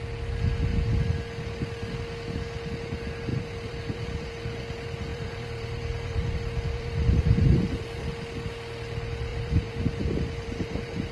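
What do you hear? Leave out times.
Engine running steadily with a constant hum, swelling a few times into louder low rumbles.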